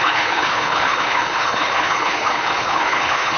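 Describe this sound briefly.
Electric heat gun running steadily.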